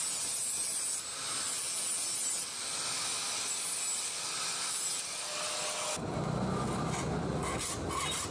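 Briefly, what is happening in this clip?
Angle grinder's abrasive disc grinding the curved steel blade of a billhook, a steady high hiss broken briefly here and there as the disc lifts off the metal.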